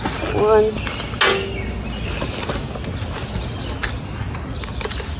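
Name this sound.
impact wrench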